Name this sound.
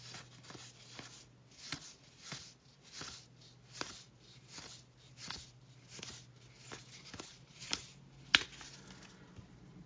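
trading cards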